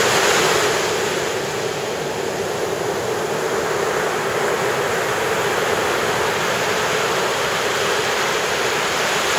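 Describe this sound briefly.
Ocean surf breaking and washing up a sandy beach: a steady rush of water that swells and eases as each wave comes in.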